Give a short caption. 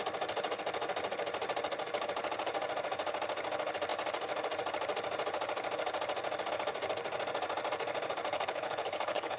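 Brother SE600 embroidery machine stitching a design: a fast, even needle rattle that runs steadily without a pause.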